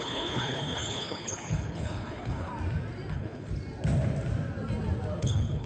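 Volleyball being struck in an echoing gym: two sharp smacks about a second and a half apart in the second half, over thuds of play and short high sneaker squeaks on the hardwood floor.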